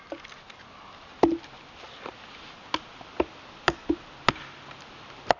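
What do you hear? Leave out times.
Hardwood being chopped for firewood.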